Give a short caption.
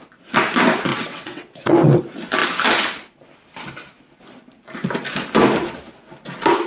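Packing tape on a cardboard box being slit with a knife and ripped off.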